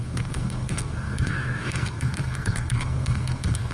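Typing on a computer keyboard: irregular key clicks, a few a second, over a faint low hum.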